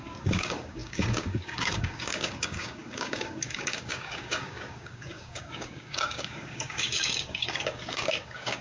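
A dog eating dry kibble from an aluminium pot: crunching, with irregular quick clicks and clinks of the pellets against the metal.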